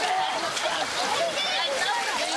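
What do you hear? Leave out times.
Many children's voices shouting and calling over one another, with water splashing as they wade and run into a lake.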